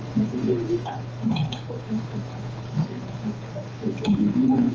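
A few faint, scattered clicks from a computer keyboard and mouse, with one sharper click near the end, over a low steady hum.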